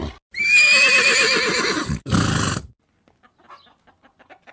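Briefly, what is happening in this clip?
A string of farm animal calls.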